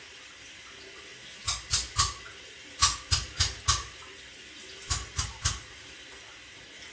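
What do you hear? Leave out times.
Water running steadily in a bathroom, with faint small splashes.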